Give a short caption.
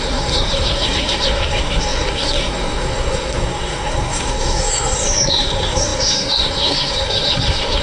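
Small wild birds chirping and trilling on and off over a steady outdoor background hiss.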